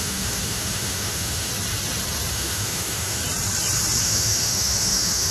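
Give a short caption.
Lawn sprinkler spraying water over grass, a steady hiss.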